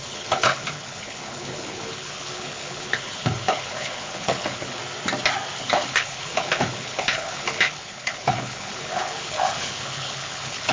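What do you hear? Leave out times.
Vegetables sizzling in hot oil in a nonstick wok while a wooden spatula stirs and knocks against the pan.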